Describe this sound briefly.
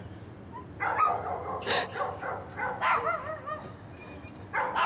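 A small tan dog barking in repeated clusters of high yaps, with short pauses between the clusters. It is an aggressive warning bark at a person it has just chased off.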